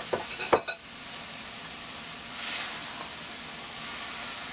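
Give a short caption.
Shredded salt codfish and vegetables sizzling in oil in a pot while being stirred.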